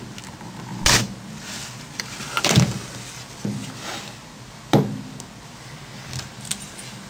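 A few sharp plastic clicks and knocks as the snap-fit clips of a Nokia 6680 cover are released and the cover is pulled off the phone, the loudest about half a second in and further ones around two and a half and four and a half seconds in.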